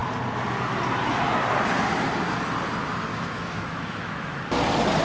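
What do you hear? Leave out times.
Steady road traffic noise from passing vehicles.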